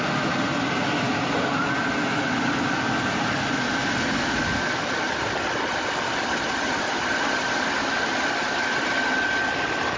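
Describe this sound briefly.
Touchless car wash drying blowers running at full power: a loud, steady rush of air with a high whine over it.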